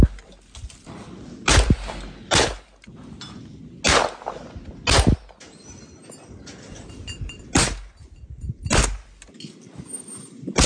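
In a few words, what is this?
shotgun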